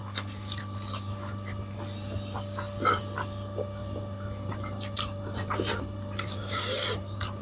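Eating sounds of a person chewing and handling food: scattered small clicks and smacks, a couple of louder ones about five and six seconds in, and a short breathy snort about seven seconds in, over a steady low hum.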